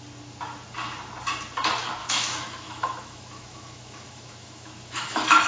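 Brass test-kit hose fittings clinking and rattling as they are unscrewed and pulled off the test cocks of a double check valve assembly. There are several short clanks a second or two in and a louder clatter near the end.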